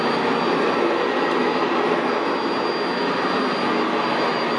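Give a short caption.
Sanitaire SC679J commercial upright vacuum cleaner with a Vibra-Groomer II brush roll, running steadily as it is pushed over carpet, its motor giving a constant whine.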